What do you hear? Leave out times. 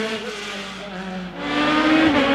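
Hillclimb racing cars, single-seaters and sports prototypes, accelerating hard through the gears in a string of separate passes. The engine note climbs in pitch through each gear and drops sharply at each shift.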